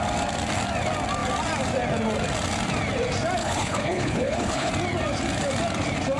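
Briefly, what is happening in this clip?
Modified pulling tractor with several engines pulling a weight-transfer sled at full throttle.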